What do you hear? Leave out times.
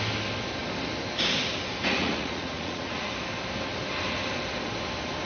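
Homemade 1-ton hydraulic cargo lift lowering its carriage: a steady mechanical running noise.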